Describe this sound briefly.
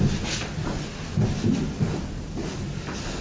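A snooker shot.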